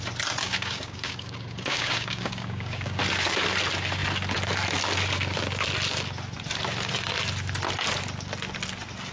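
Plastic film and cardboard packaging crinkling and crackling in irregular bursts as a car vent visor is peeled out of its wrapping. The busiest stretch comes about two and a half to three and a half seconds in.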